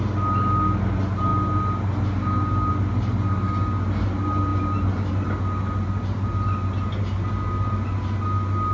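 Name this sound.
back-up alarm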